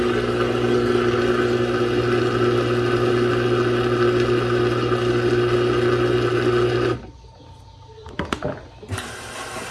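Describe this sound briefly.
Electrolux Turbo Economia 6 kg (LTD06) top-loading washing machine spinning its basket.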